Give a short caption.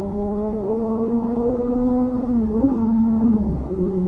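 Motorboat engine running, getting steadily louder as its pitch slowly rises.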